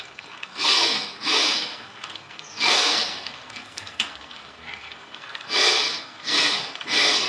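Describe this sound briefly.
Bamboo strips scraping through the blade and rollers of a motor-driven bamboo strip-slicing machine as they are fed and drawn out by hand.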